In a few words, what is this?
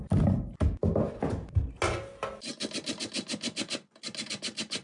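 food grating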